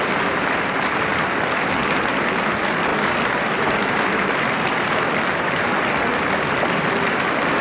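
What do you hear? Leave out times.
Large theatre audience applauding steadily, a dense, even clapping that holds at one level throughout.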